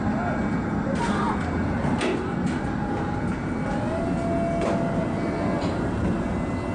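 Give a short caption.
Worksite noise during a crane lift of a wrapped platform-door unit: a steady low rumble with a few sharp metallic knocks and clanks.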